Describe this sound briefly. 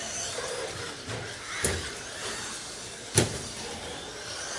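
Electric stock-class RC trucks (Traxxas Slash) racing. Their faint motor whine rises and falls under tyre noise, broken by several sharp knocks of trucks hitting the track.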